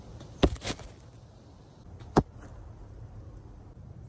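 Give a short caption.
Arrows striking a layered foam-block archery target.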